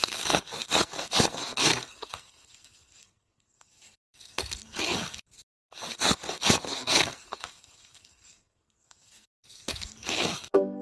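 Young green grass shoots being torn out of dry soil by hand and handled in bunches: several bursts of rustling and tearing separated by brief silences.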